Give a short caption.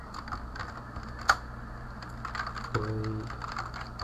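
Computer keyboard typing.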